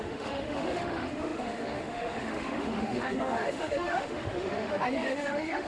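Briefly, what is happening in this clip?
A dense crowd chattering: many voices talking at once and overlapping, with no single speaker standing out, at a steady level.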